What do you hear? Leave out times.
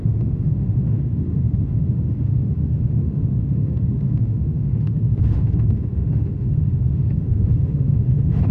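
Cabin noise of an Airbus A330-300 landing: a steady low rumble.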